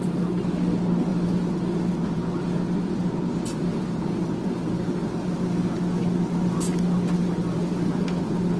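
Steady low hum of commercial laundromat dryers running, with two short sharp clicks about three and a half and six and a half seconds in from a laundry card going into a Speed Queen dryer's card reader.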